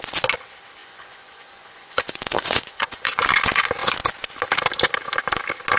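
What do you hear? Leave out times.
Handling noise: insulated wires and a small circuit board rustling and clicking against a plastic jar as they are fed through and fitted inside.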